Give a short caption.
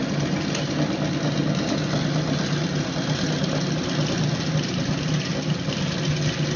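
Homemade magnet-crankshaft engine prototype running steadily: a small electric motor spinning a heavy steel flywheel and crank in an aluminium frame, giving a constant hum with a fast mechanical rattle.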